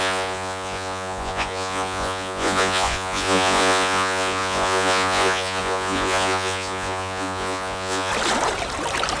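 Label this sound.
lake water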